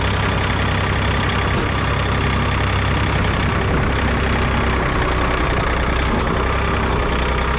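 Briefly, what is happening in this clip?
Compact tractor engine running steadily while it pushes snow with its front loader bucket.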